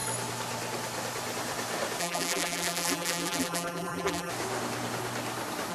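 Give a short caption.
Packaging line machinery running: a tabletop chain conveyor and its drive give a steady low hum under an even mechanical noise.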